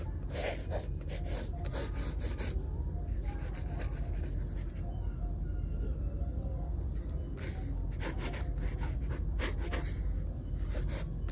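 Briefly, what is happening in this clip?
Pencil scratching on paper in quick sketching and hatching strokes, many short strokes with brief pauses between them, over a steady low hum.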